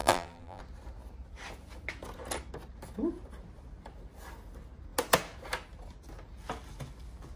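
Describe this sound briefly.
Plastic snap clips on the back cover of a Dell OptiPlex 9030 all-in-one clicking loose as the cover is pried off its frame: sharp clicks.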